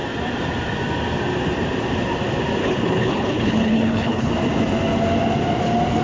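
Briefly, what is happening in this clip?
JR Central 313 series electric train pulling out and accelerating.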